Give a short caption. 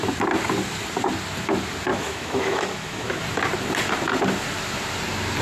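A cardboard toy box with a plastic window being handled and turned over by hand: a string of irregular knocks and taps of the box, with a short pause before the last two.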